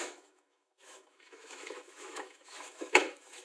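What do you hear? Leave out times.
Paper and wood-shaving packing filler rustling and crinkling in irregular bursts as a kit is unpacked by hand. Several sharp knocks come from thin laser-cut plywood pieces being handled.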